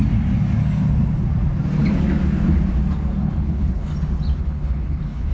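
Road traffic on a city street: a steady low engine rumble from vehicles passing close by, easing slightly near the end.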